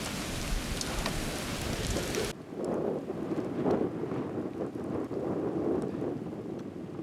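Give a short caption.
Thunderstorm sound: a low rumble under a rushing hiss of wind and rain.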